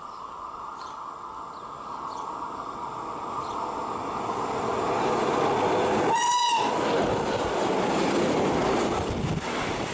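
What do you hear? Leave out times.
Electric freight locomotive (FS E652 class) hauling a train of tank wagons running through the station.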